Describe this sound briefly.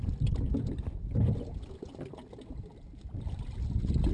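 A drifting fishing boat at sea: water slapping the hull and low rumbling swells of wind on the microphone, with scattered clicks and knocks of rod, reel and deck gear being handled.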